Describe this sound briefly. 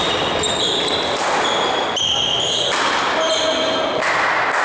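Badminton doubles rally: sharp racket hits on the shuttlecock and short, high squeaks of court shoes on the sports-hall floor, echoing in the hall.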